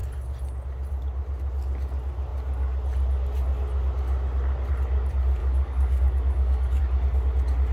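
A loud, steady low rumble with a fast flutter to it, growing louder about two and a half seconds in.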